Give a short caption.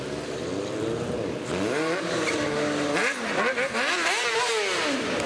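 Sport motorcycle engine running loud during stunt riding.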